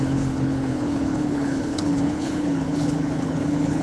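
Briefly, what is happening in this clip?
A London double-decker bus's engine and air compressor running, heard from inside the bus: a steady drone with a wavering tone, and a lower hum that comes and goes.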